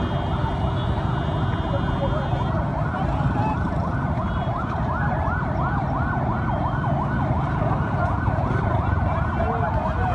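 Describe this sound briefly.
Emergency vehicle sirens wailing in fast, repeated pitch sweeps over busy street noise and crowd voices.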